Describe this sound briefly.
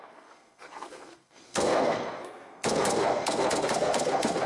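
AR-15-style rifle with iron sights fired in rapid strings of several shots, with short pauses between strings, each shot echoing.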